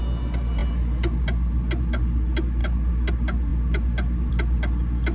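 Mantle clock escapement ticking out of beat, about four ticks a second with uneven spacing: a 'tick tick tick tick' rather than an even tick-tock. This is the sign of a pendulum getting a much bigger impulse from the pallet on one side than on the other, which the clockmaker calls 'way out of beat'.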